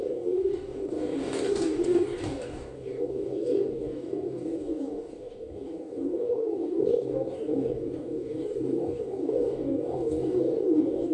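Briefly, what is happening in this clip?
Domestic pigeons cooing continuously, a low rolling coo.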